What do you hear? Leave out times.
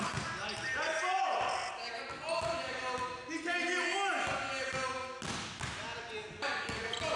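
Basketballs dribbled on a hardwood gym floor, many sharp bounces echoing in a large hall, with indistinct voices throughout.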